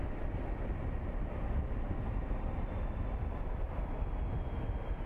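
Suzuki V-Strom 1000's V-twin engine running as the motorcycle rides along a road, mixed with steady wind and road rush on the microphone.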